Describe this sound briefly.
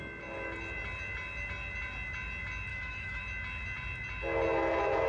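Approaching Amtrak passenger train sounding its horn.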